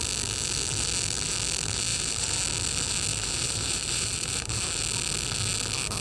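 MIG welder arc running a bead on thin-walled square steel tubing at about 135 A: a steady, loud sizzling hiss that cuts out briefly near the end.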